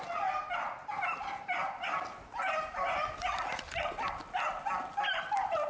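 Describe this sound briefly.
Beagles baying on a rabbit's track.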